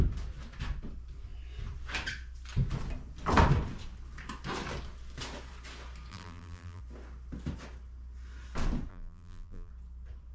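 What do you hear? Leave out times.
An old shed door being worked loose and taken off.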